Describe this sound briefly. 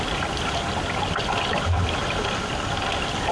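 Water splashing and trickling from single-blade paddle strokes and the canoe's hull moving through the river.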